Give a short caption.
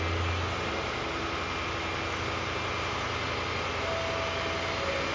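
Class 73/9 electro-diesel locomotive running on its MTU V8 diesel engine as it hauls a train slowly past.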